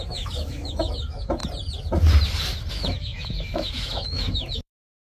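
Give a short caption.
Baby chicks peeping rapidly and continuously, high-pitched.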